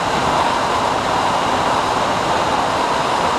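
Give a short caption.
Steady rushing noise with a faint constant hum, from a SkyHunter FPV plane's electric motor, propeller and airflow heard on board while it cruises at a steady throttle.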